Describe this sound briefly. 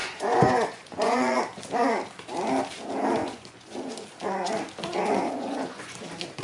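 Shiba Inu puppies, one to two months old, growling and yapping as they wrestle and tug on a rope.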